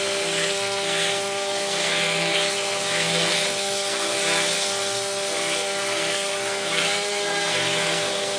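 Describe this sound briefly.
Hydro-excavation rig running: a steady mechanical whine from its pump and vacuum machinery under the hiss of a high-pressure water wand blasting into gravel and soil. The whine dips briefly in pitch a couple of times.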